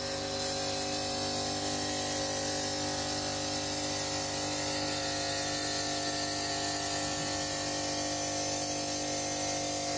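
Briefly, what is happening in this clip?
A CNC five-axis stone bridge saw runs steadily, its diamond blade cutting along the edge of a stone slab.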